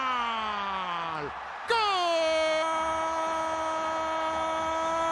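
A football commentator's drawn-out goal cry in Spanish: a long shouted note falling in pitch for nearly two seconds, then after a short break a single note held steady for almost four seconds, rising sharply right at the end.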